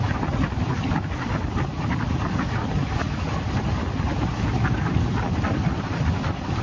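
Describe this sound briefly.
Passenger train of old ICF coaches running at speed, close to 100 km/h: a steady rumble of wheels on rail, with light rattles and clicks throughout.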